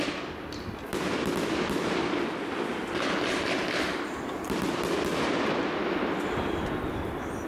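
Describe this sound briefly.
Aerial fireworks bursting in quick succession: many sharp bangs over a continuous crackle.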